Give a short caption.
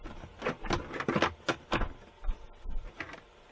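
Irregular clunks, knocks and rattles of hardware and tools being handled around a mobility scooter lift.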